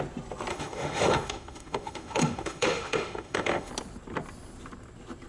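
Hand screwdriver tightening the screw on a ground wire's ring terminal, with the wire being handled. Rubbing and scraping at first, then several sharp metallic clicks close together about two and a half seconds in, then fainter ticks.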